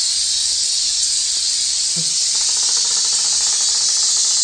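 Ariete 4164 Multi Steam System steam cleaner's handheld unit blowing steam through a brush nozzle onto a wall: a steady, even hiss.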